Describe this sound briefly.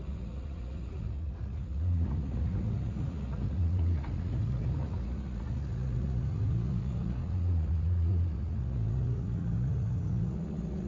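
1965 Morris Minor pickup's 1098cc BMC A-series four-cylinder petrol engine running as the truck is driven slowly around. Its note rises and falls several times as it speeds up, eases off and slows.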